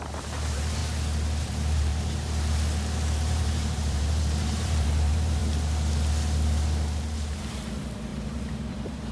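Steady low hum of a boat's engine heard from on board, over an even rushing hiss of wind and water. The deepest part of the hum eases off about seven and a half seconds in.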